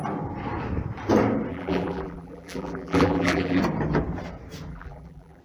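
An old passenger lift clunking, clicking and rattling as its doors are worked, with louder clunks about a second and a half and two and a half seconds in, fading towards the end.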